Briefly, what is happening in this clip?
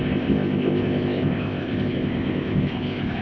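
Airbus A340 jet engines running at low taxi thrust: a steady, even noise as the four-engined airliner rolls slowly along the runway.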